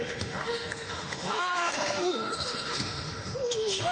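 Basketball being dribbled and bounced on a hardwood court during play, with short high squeaks about one and a half seconds in and players' voices.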